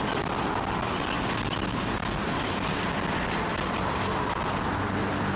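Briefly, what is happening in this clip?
Cars of a slow-moving Norfolk Southern freight train rolling past, steel wheels clicking over rail joints over a steady rolling noise.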